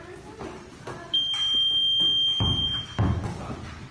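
A single long, steady, high-pitched tone, like a buzzer or whistle, sounding for nearly two seconds from a little over a second in. Two dull thuds, such as a basketball hitting the turf floor, follow near the end.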